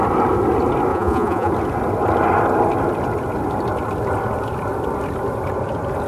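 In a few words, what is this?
river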